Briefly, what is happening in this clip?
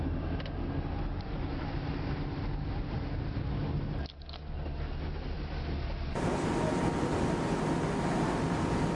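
A car driving, its engine running steadily under road and wind noise, in a string of short clips cut abruptly together.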